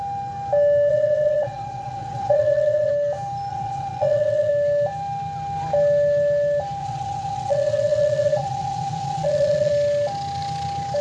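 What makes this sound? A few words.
level crossing alarm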